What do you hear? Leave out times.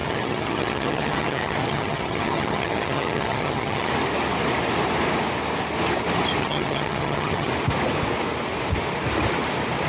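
Steady rush of flowing water, a stream running through a ford.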